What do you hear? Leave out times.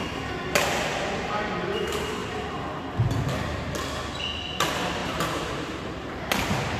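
Badminton rackets striking shuttlecocks on several courts.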